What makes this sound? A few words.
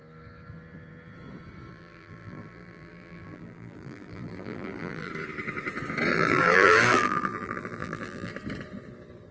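dirt bike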